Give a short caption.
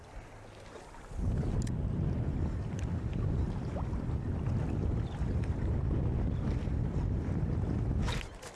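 Water sloshing and lapping close by.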